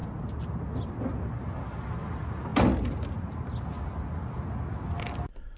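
The hood of a Sprinter van slammed shut once, about two seconds in: a single sharp bang over a steady low background noise.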